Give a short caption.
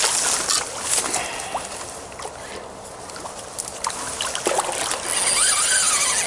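Dry reed stems rustling and crackling close by, with handling of a spinning rod and reel.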